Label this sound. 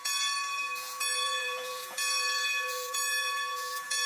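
locomotive bell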